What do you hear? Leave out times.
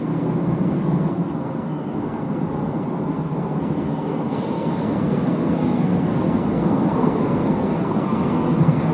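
A city tram passing close by on street track.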